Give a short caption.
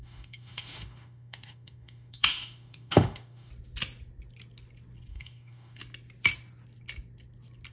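Cut glass pieces clicking and tapping against each other and the work surface as they are moved and fitted together: about a dozen sharp ticks at irregular intervals.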